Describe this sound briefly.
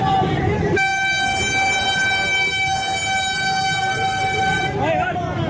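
Vehicle horn honking amid street crowd noise.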